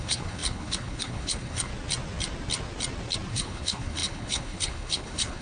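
Clock ticking faintly and evenly, about three ticks a second.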